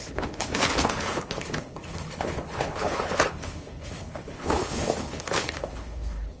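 Deflated SHOSU ride roll of soft frosted PVC being unfolded and shaken out by hand: irregular crinkling and rustling of the vinyl sheet.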